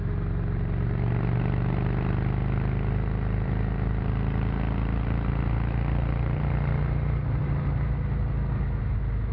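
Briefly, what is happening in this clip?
Honda VT 600 C Shadow's V-twin running through its stock exhaust while under way. The engine note drifts up and down with the throttle and changes abruptly a few times.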